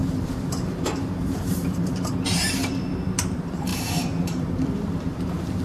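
Examination lamp on an articulated arm being swung and aimed by hand: short scraping, rustling noises and one sharp click from the lamp head and its joints, over a steady low hum.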